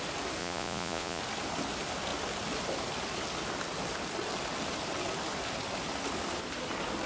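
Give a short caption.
Steady rush of running water.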